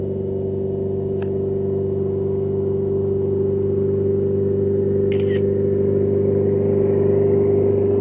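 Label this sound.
aircraft engine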